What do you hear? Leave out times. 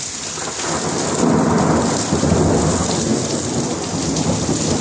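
Thunderstorm: steady rain throughout.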